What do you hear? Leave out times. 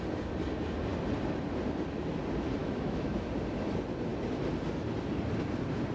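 Cars of a BNSF mixed freight train rolling past close by, a steady noise of steel wheels running on the rails.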